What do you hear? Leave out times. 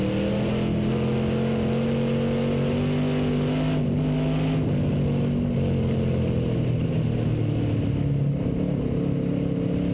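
Hobby stock race car engine heard from inside the car at racing speed.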